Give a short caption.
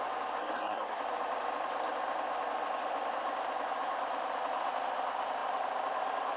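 Hoover front-loading washing machine on its spin cycle.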